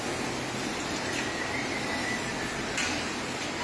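Steady hum and hiss of dairy milking-parlour machinery running, with a faint thin whistle partway through and a single sharp click about three seconds in.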